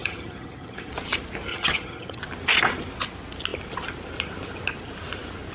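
A person biting into and chewing a blueberry bagel with cream cheese: soft crunches and wet mouth clicks, scattered and irregular, the loudest about two and a half seconds in.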